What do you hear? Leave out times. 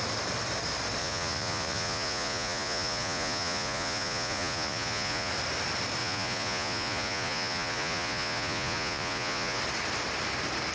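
Steady rushing of the Chenab river in flood, its swollen, fast-running water above the danger mark.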